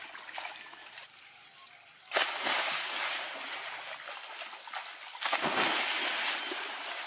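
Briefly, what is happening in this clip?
Water splashing and sloshing around a person swimming in a pool, in several loud bursts that start suddenly.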